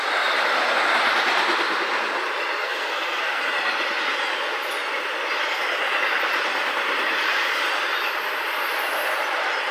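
Intermodal freight cars rolling past on steel wheels: a steady noise of wheels on rails, with a faint steady tone running underneath.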